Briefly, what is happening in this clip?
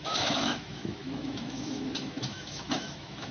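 Brother DCP-T820DW ink-tank inkjet printer printing a page. Its feed and print-head motors whir.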